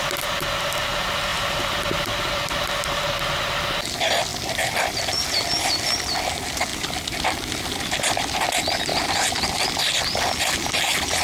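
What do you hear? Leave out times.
Wood-fired storm kettle at work.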